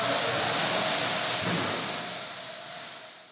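Indistinct voices and general room noise of a group working in a large, echoing hall, fading out near the end.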